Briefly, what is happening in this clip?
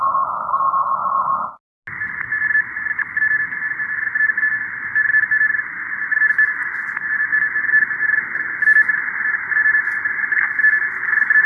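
Morse code (CW) beeps from an amateur radio transceiver, a thin tone keyed on and off in dots and dashes over narrow-band receiver hiss.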